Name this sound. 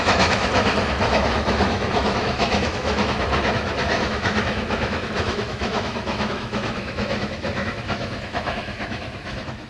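steam locomotive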